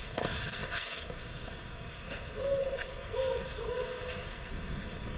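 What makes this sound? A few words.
cricket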